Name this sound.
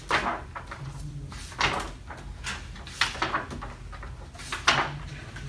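book pages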